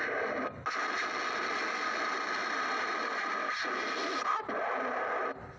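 A loud, even hiss of noise with no words in it. It breaks off briefly about a second in, runs on for about five seconds more, and then cuts off suddenly.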